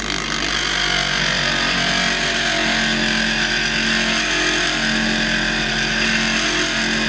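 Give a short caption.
Bench grinder motor running with a steady hum.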